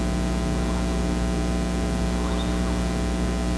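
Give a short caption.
Steady electrical hum with many overtones, a mains-type hum on the recording.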